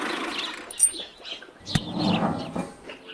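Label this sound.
toy tractor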